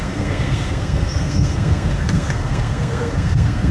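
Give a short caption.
Amtrak California Zephyr passenger car running along the rails, heard from inside the car: a steady low rumble with a few brief knocks scattered through it.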